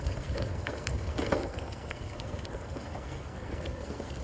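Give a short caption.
Bicycle rolling over a dirt and gravel trail: steady tyre and ride noise with a low rumble and scattered small clicks and rattles.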